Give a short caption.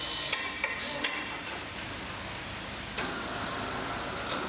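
Electric overhead hoist whining steadily as it moves a suspended steel coil.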